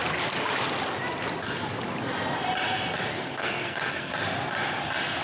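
Pool water splashing and sloshing as swimmers move through it. From about two and a half seconds in, the splashes fall into a regular rhythm of roughly two or three a second.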